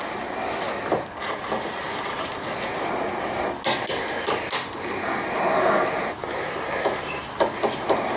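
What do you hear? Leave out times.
Steel boring-head parts and Allen cap screws being handled and fitted together by hand: scattered light clicks and metal-on-metal clinks over soft rubbing and handling noise.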